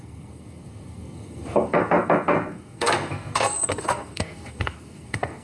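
Knocking at a door: a quick run of about five knocks about one and a half seconds in, then a looser string of sharper knocks and clicks, with a few lighter taps after.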